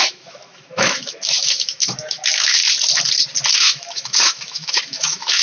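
Crinkling and tearing of a trading card pack's wrapper being opened by hand: a run of rustling bursts with a few sharp snaps.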